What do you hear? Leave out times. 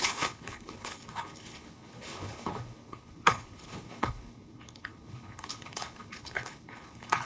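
A trading-card hobby box being opened and its foil card pack handled: faint crinkling, tearing and clicking of cardboard and foil wrapper in short scattered bursts.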